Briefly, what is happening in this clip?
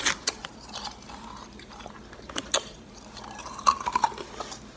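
Crushed ice being crunched and chewed close to the microphone.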